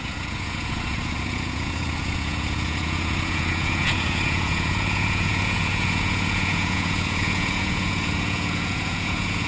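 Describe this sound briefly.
1929 Harley-Davidson JDH two-cam F-head V-twin running under way, with wind and road rush.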